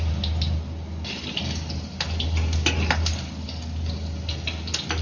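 Vegetable manchurian balls deep-frying in a kadhai of hot oil: a steady sizzle with many small crackles and pops scattered through, over a low steady hum.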